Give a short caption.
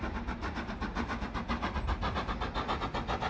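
LMS Black 5 steam locomotive No. 44871 approaching under power.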